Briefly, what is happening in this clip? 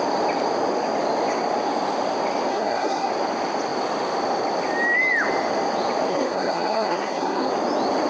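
Grey-headed fish eagle calling.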